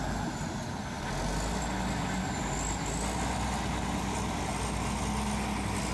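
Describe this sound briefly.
Heavy earthmoving machinery's diesel engine running under working load.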